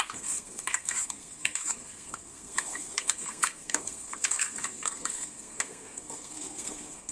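Steel spoons scraping and clinking irregularly against a steel kadai as a thick paste is scraped in and stirred into hot masala, over a faint steady sizzle.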